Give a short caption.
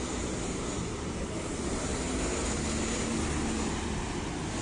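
Street traffic with a car driving past, over a steady low rumble.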